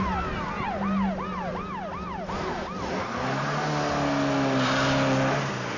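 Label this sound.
siren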